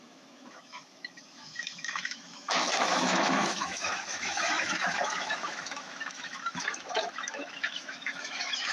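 Hyundai 210 excavator's bucket digging into a pile of broken quarry stone. About two and a half seconds in, a sudden continuous rush of rock scraping and clattering starts and keeps on, over the faint steady hum of the excavator's diesel engine.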